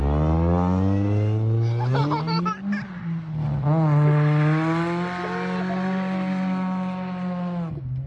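Car engine revving hard, its pitch climbing steadily for about three seconds, then held at high revs for about four seconds before cutting off abruptly.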